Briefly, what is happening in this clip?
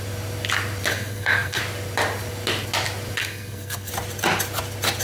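Kitchen knife chopping mushroom stems on a wooden cutting board.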